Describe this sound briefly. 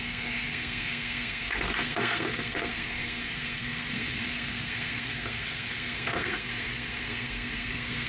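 Shish kabobs sizzling on a hot charcoal grill grate, a steady hiss that is the sign the grate is hot enough to sear. A few sharp clicks and clacks.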